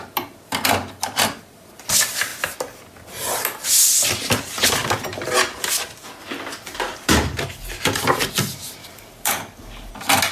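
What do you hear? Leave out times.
Cardstock being handled and scored on a scoring board: a string of sharp clicks and knocks as the card and board are shifted and tapped.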